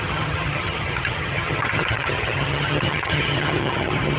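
A motor running steadily in the background as a low, even hum. A few short crackles about two seconds in and again just after three seconds, fitting footsteps through grass and dry leaves.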